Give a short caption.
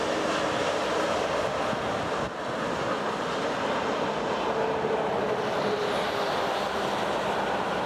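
Jet engines of a Boeing 787-9 airliner, Rolls-Royce Trent 1000s, running as it taxis, a steady roar that grows gradually louder.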